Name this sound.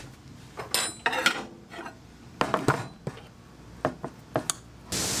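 microwave oven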